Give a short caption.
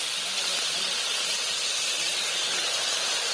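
Chicken pieces sizzling in a hot pot over a wood fire: a steady hiss.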